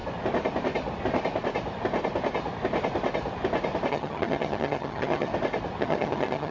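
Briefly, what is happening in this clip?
Diesel-hauled express train passing at speed.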